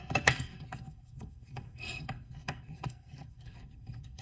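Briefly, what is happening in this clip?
Small metal clicks and scrapes as the 5/16 nuts are worked off the gauge studs on a steel instrument cluster housing.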